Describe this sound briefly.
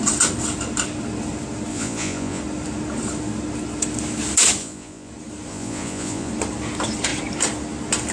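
Scattered light clicks and taps of plastic petri dishes and lids being handled, over the steady hum of a biological safety cabinet's fan.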